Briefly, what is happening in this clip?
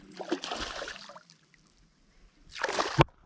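A small barramundi splashing at the water's surface beside the boat as it is played in on a lure: two short bursts of splashing.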